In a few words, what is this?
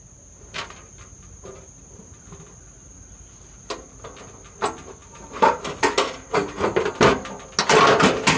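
camp stove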